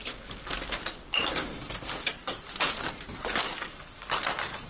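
Footsteps on wooden stairs and a debris-strewn floor: irregular knocks, scuffs and crunches of shoes on boards and plaster rubble, with a short squeak about one and a half seconds in.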